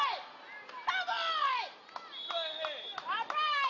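Spectators shouting and yelling encouragement in loud, high-pitched bursts with sliding pitch, the loudest about a second in and again near the end.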